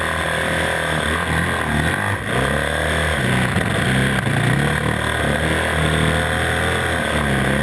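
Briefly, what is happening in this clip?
Onboard sound of a 450 cc single-cylinder supermoto motorcycle being ridden hard: the engine revs climb and drop again and again as it accelerates, shifts and slows for corners, over a steady hiss.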